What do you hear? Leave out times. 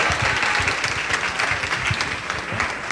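Audience applauding steadily.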